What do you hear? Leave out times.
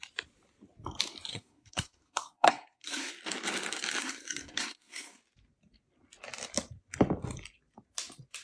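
Rustling and crinkling of clothing and fur, with irregular clicks and knocks, as a ragdoll cat squirms and scrambles on a person's lap.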